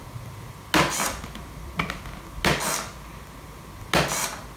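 Four sharp clicks of the servo toggle being pressed, each followed by a brief whir as a small hobby servo swings in response almost at once.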